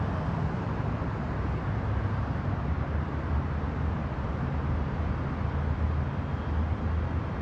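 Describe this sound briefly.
Expo Line light rail train running with a steady rumble of wheels on rail.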